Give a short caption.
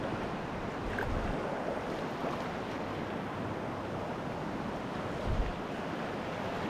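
Steady rush of river water under a whitewater kayak, with wind on the microphone.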